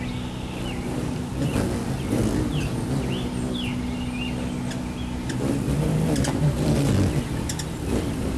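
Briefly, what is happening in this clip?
Hummingbirds at a nectar feeder.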